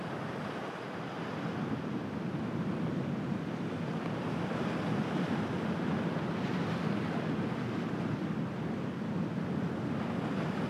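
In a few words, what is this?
surf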